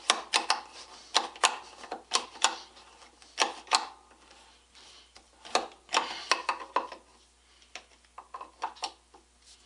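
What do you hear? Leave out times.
Goodell Pratt No. 22 spiral push screwdriver pumped by hand to drive a screw into wood.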